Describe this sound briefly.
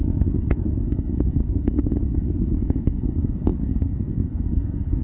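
Deep rumble of the Vulcan Centaur rocket's two BE-4 engines and solid rocket boosters in flight, fading slowly as it climbs away.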